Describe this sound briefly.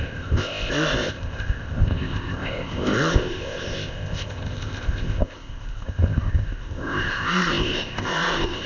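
Dirt bike's engine revving hard and falling back again and again as the rider accelerates, shifts and rolls off through the track's corners and jumps, heard from the rider's own bike.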